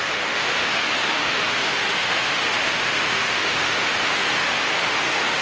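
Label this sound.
rain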